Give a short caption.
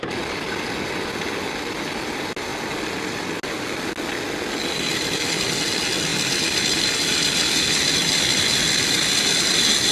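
Wood lathe spinning a large ash bowl blank while a hand-held turning tool cuts it.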